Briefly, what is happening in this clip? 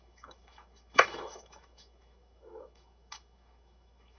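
Kittens at play: scattered light clicks and taps.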